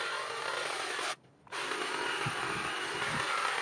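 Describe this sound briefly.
Cordless hedge trimmer running and cutting through the leaves and twigs of a box hedge, the sound breaking off abruptly for a moment several times.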